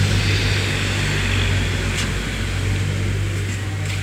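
Street traffic: a vehicle engine running with a steady low hum under a wash of road noise, easing off slightly toward the end.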